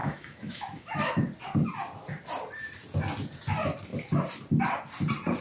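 Small puppies playing, giving quiet short yips and whimpers in quick succession, mixed with brief scuffles and taps of their paws.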